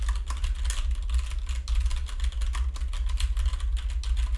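Rapid typing on a mechanical keyboard heard through a desktop USB microphone standing on the same desk: a fast run of key clicks over a loud low rumble of desk vibration carried into the microphone.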